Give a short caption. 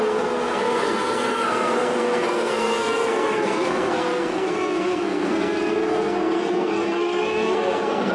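A pack of micro modified dirt race cars running at racing speed on the oval. Several engines overlap, their pitch rising and falling in waves as the cars go down the straights and back off into the turns.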